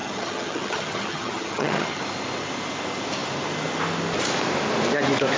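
A car door shutting once, a single sharp thump about one and a half seconds in, over a steady background hiss.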